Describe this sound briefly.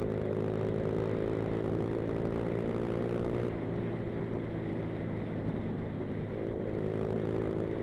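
Junak motorcycle engine running steadily while riding at road speed, its note dipping and picking up again a few times as the throttle and speed change.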